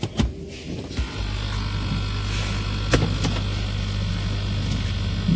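A car being switched on: a few sharp clicks as the ignition key is turned, then a steady low hum that sets in about a second in, with one more click partway through.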